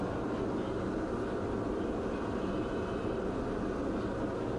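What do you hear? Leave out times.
Steady, loud rumbling background noise that holds even throughout, with no distinct knocks or tones.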